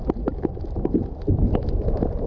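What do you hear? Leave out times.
Water heard through a submerged camera: a muffled low rumbling and sloshing with many short, sharp clicks and knocks scattered irregularly throughout.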